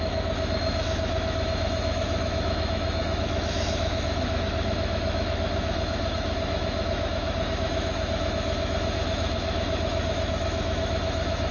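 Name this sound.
diesel locomotive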